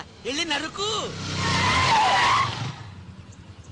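Loud tyre screech of a skidding vehicle, starting a little over a second in and dying away before the three-second mark, with a low rumble under the squeal.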